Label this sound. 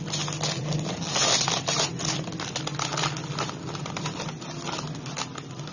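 snack bag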